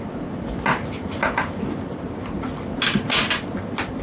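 Scattered light clicks and taps of a plastic action figure and its parts being handled, about six in all, with a small cluster about three seconds in.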